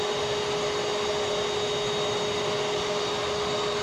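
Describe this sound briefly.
Miter saw crosscutting a white oak board.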